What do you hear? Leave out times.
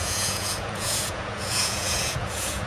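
Utility knife blade scraping along the edge of a thermocol (expanded polystyrene foam) sheet in repeated short strokes, trimming and smoothing the edge.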